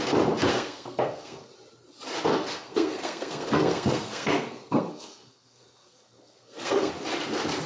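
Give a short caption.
Heavy footsteps and knocks on the stairs as an upright piano of about 750 lb is carried down a flight of steps on one mover's back.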